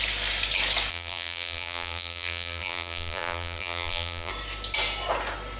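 Mustard seeds and dried red chillies sizzling and crackling in hot oil in a metal wok, a tempering, while a metal spatula stirs and scrapes the pan. The sizzle dies away gradually, with scattered clicks and scrapes.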